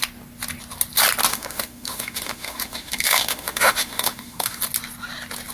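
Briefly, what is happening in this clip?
Foil wrapper of a baseball card pack torn open and crinkled by hand: irregular crackles and rips.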